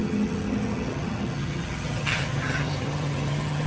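A steady low mechanical hum, like a motor or engine running, that shifts to a lower pitch about a second in, with a brief soft noise just after the midpoint.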